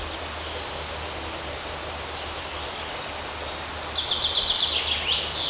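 A small songbird sings a short, high, rapid trill of repeated notes from about three seconds in, ending in a quick rising-and-falling note, over a steady background hiss and low hum.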